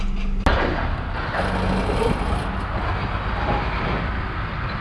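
Steady road and wind noise of a moving car as the microphone goes out of the side window, with one sharp knock about half a second in.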